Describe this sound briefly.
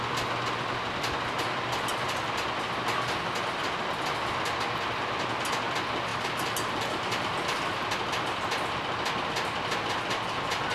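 Bi-fold hangar door being raised on its six new quarter-inch lift cables: a steady low motor hum with a constant rapid clicking and rattling from the door mechanism as the big steel panel swings up.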